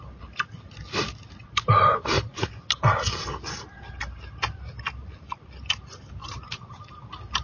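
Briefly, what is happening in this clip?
Close-up wet chewing and crunching of raw prawns, with short clicks and crackles as the shells are peeled by hand.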